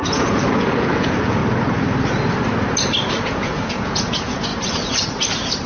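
Short, very high-pitched animal squeaks and chirps, falling in pitch, in a few clusters: one near the start and a busier run around four and a half seconds in, with short clicks between them.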